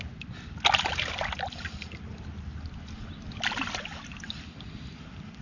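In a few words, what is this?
water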